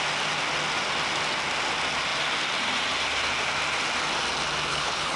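Steady rolling clatter of an HO scale model ore train's metal wheels running over the track as the long string of ore cars passes.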